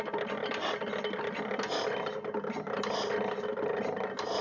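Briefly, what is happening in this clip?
Ruston & Hornsby stationary engine being turned over by hand on its starting handle without firing. It gives a steady mechanical rasping with irregular clicks from its gears and valve gear.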